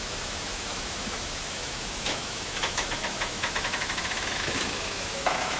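Fold-down wall bed being swung down from its cabinet: a couple of faint clicks, then a quick run of ticks from the mechanism and a short squeak near the end, over a steady hiss.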